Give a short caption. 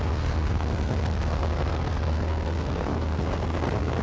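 Light-aircraft cabin noise from a Cessna 182.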